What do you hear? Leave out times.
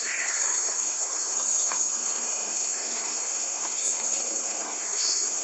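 Steady high-pitched insect chorus.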